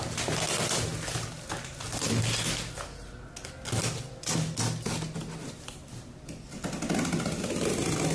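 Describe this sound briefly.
Cardboard packaging being pulled apart and handled: irregular scrapes, crumples and knocks of stiff cardboard flaps and inserts, with plastic wrapping rustling.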